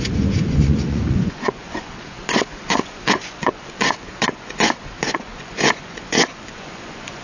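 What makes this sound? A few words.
chopping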